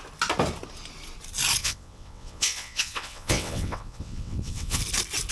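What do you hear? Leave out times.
Loose old bricks and crumbling mortar being worked by hand: an irregular run of sharp clinks and knocks of brick on brick, with gritty scraping between them.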